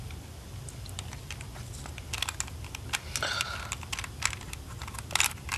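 Light plastic clicks and taps from loose Rubik's Cube pieces being handled and set down, scattered and more frequent in the second half, with a short scrape about three seconds in. A faint low hum sits underneath.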